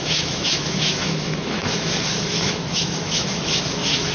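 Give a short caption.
Fingers rubbing and massaging a person's scalp through damp hair: soft, close rustling strokes.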